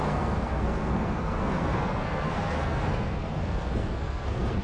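Steady low rumble of a moving tour bus and surrounding city traffic, heard from the bus's open top deck.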